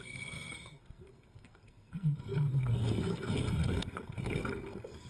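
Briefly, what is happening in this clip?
A diver's exhaled breath bubbling out underwater, recorded close by at the mask.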